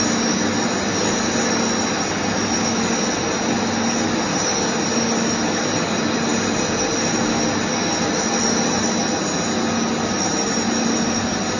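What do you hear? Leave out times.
Auerbach AX7-M deep drilling and milling machine running, a steady mechanical whine with several constant tones and no pauses.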